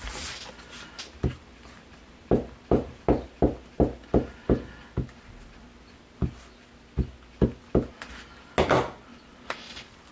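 Hands handling collage papers on a cutting mat: about eight quick, light taps at roughly three a second, then a few scattered knocks, the loudest a little before the end.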